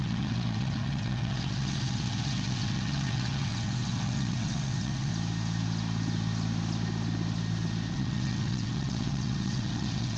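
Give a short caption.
Ambulance helicopter running steadily on the ground, its engines and rotor making an even, loud hum with no rise or fall.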